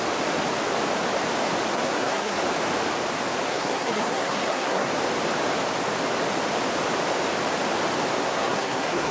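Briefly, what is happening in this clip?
Shallow mountain creek rushing over boulders and rocks in small rapids: a steady, even rush of white water.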